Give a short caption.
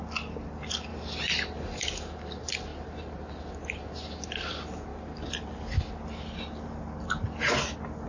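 Close-up chewing of rice and fried fish eaten by hand.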